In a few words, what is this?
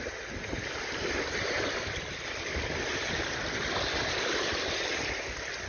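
waves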